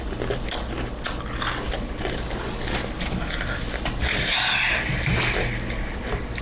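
A person chewing an Oreo cookie with the mouth closed: scattered small crunches and clicks, with a brief louder hiss about two-thirds of the way through.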